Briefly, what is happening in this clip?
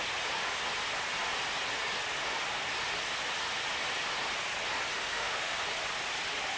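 Tractor engine running steadily under load, driving a Wirax 1.65 m rotary drum mower through the PTO as it cuts grass. This is the mower's test cut after a repair of its belts and drum bearings.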